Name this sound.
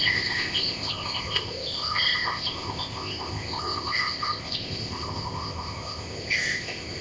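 squirrel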